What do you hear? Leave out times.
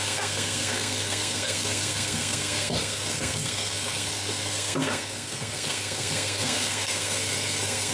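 Stir-fry ingredients sizzling steadily in a hot pan, with a few sharp knocks and clinks of utensils and containers now and then.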